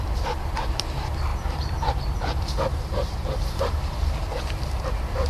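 A long-haired dog digging in grassy soil with its snout and paws: scratching and rustling, with short whimpers about two a second.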